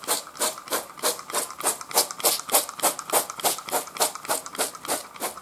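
Trigger-pump EVO oil sprayer pulled in quick succession, each pull a short hiss of oil mist, about three a second.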